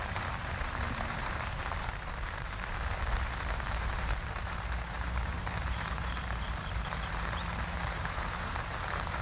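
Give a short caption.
Steady outdoor ambience by a pond: an even hiss with a low rumble underneath.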